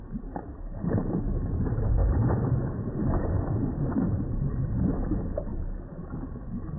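Dogs wading and splashing through shallow muddy water, with irregular sloshing and splashes, the loudest about two seconds in.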